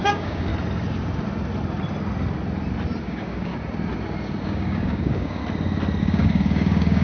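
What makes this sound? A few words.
vehicle horn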